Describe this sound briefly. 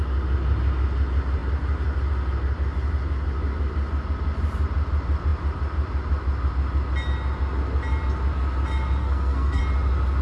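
Canadian National GE Dash 9-44CW diesel locomotives hauling a freight train past at close range, their engines giving a heavy, steady rumble.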